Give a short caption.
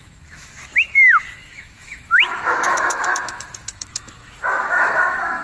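A person whistling in short gliding notes, several times, to call a litter of month-old puppies, with three rougher, noisier bursts of sound in between.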